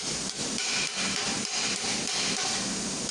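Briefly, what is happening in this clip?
Hammer blows in a fast, even rhythm on a hot steel gauntlet plate held over a square steel stake, forging the plate to narrow its metacarpal extension.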